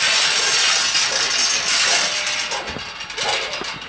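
Loud rattling and rustling as a team of officers pushes through a metal garden gate, with the clatter of gear as they move, easing off after about two and a half seconds.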